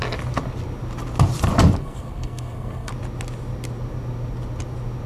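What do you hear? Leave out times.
Steady low hum with a few scattered clicks and knocks.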